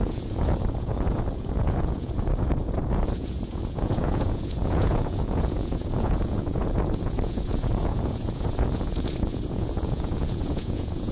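Loud wind buffeting the microphone of a camera moving along with a bike, a dense rumble that surges and eases every second or so.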